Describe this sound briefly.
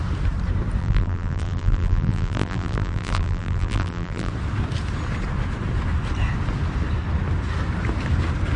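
Wind buffeting the microphone with a low rumble, over scattered sharp crackles and snaps from a small stick fire in a pot stove being fed by hand, a few louder than the rest.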